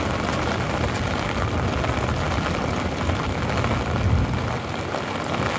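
Steady heavy rain, a dense hiss of drops pattering on an umbrella overhead, over a low rumble of city traffic on wet streets.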